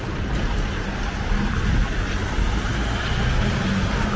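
Street traffic: a steady low rumble of vehicle engines and tyres passing on the road.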